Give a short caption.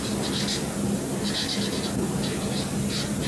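Marker pen squeaking and scratching across paper in short strokes as words are handwritten, faint.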